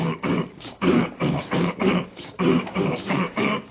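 Young man's voice performing in a steady rhythm: short, gruff vocal bursts about twice a second, part of a rap performance.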